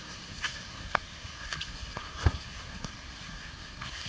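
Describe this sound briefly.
Double-bladed kayak paddle strokes dipping and splashing in the river.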